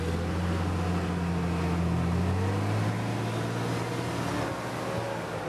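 Off-road truck's engine running steadily under load as it climbs a steep mud slope. A wavering higher whine runs above the engine note.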